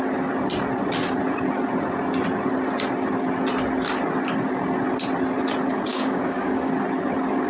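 Sparse keystrokes on a computer keyboard, single sharp clicks about a half second to a second apart, over a faint steady hum.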